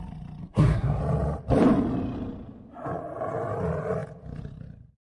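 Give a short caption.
Tiger roaring and growling in a run of about six low calls with short breaks between them.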